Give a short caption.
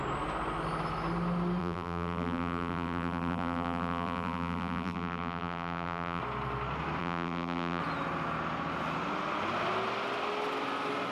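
Dresser wheel loader's diesel engine pulling away.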